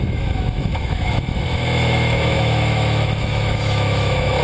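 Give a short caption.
Suzuki SV650's 645 cc V-twin engine under way, with heavy wind and road noise on a camera mounted by the rear wheel.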